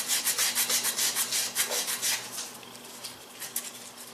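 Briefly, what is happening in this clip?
Sandpaper rubbed by hand in quick back-and-forth strokes over the Polaris RZR XP 1000 secondary clutch sheave, smoothing down roller wear left by the square pucks. The strokes come in runs with short pauses, and there are two sharp clicks.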